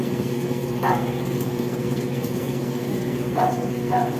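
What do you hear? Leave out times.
Heavy rain falling, a steady hiss with a steady low hum beneath it. A few sharp clicks of a fork on a plate and some short soft sounds come and go over it.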